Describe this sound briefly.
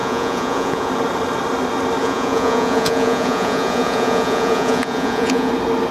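Steady mechanical hum with a couple of steady tones in the cockpit of a powered-up Bombardier Challenger 601 business jet on the ground, with a few faint clicks.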